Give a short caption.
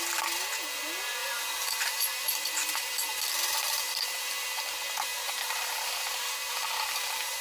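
Sheet-metal cover of an ATX PC power supply being handled and seated on its chassis: a run of small metallic clicks and taps.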